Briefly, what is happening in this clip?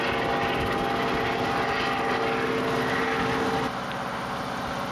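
An aircraft passing low overhead.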